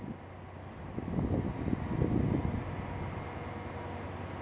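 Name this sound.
train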